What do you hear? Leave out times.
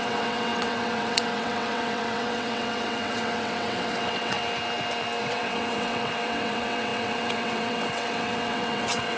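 A steady machine hum with several held tones runs throughout. Light clicks and scrapes of small plastic parts being handled on cardboard are scattered through it.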